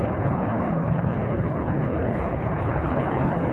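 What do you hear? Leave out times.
Boeing 737-800's twin CFM56-7B turbofans at takeoff power as the jet lifts off and climbs away.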